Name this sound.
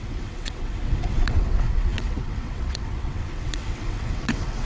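turn signal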